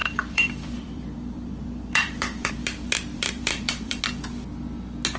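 Fingers tapping the bottom of an upturned Corningware ceramic ramekin over a pot, knocking the last of the cornstarch out of it. After a few light clicks comes a quick run of about ten sharp taps, roughly four a second, and then one last tap near the end.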